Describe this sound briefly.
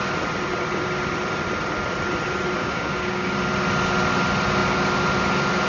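FMC LMD2000 deicer truck's engine and hydraulic system running steadily, with a thin steady whine over the engine drone while the boom is raised.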